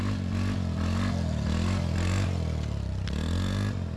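Yamaha Raptor 90 ATV engine revving up and down in repeated swells about once a second, with a deeper drop in revs about three seconds in.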